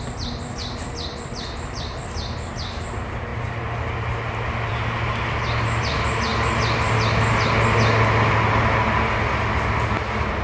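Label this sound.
songbird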